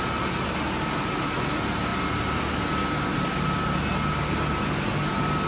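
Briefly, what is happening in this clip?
A Flottweg Z5E-4/444 Tricanter three-phase decanter centrifuge running at speed: a loud, steady machine hum and rush, with a high whine that comes and goes.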